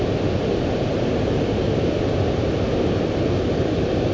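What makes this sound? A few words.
waterfall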